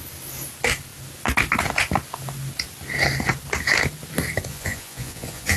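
Handling noise of a phone being picked up, turned and set in place: scattered light clicks and knocks, the sharpest about half a second in, over a faint steady low hum.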